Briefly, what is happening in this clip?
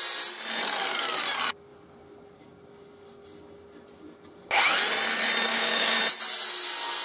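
Cordless angle grinder with a flap wheel sharpening the edge of a steel mower blade, in passes.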